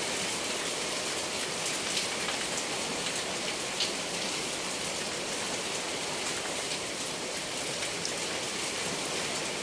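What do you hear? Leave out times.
Steady rain falling, with a few louder single drops striking close by.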